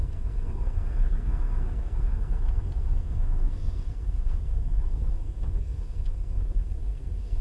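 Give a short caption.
Bus diesel engine running at low speed, a steady low rumble heard from inside the bus as it moves slowly.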